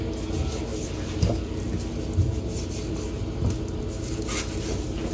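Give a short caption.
Soft, scattered wet handling sounds of whole raw fish being rubbed with dry seasoning and set down, with a few light knocks.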